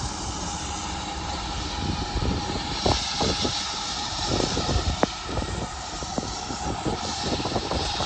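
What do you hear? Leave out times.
GWR 5101-class large prairie tank engine 4144 working slowly away, its exhaust chuffing unevenly over a steady low rumble, with some hiss of steam.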